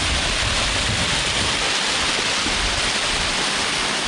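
Waterfall rushing with a steady roar of falling water.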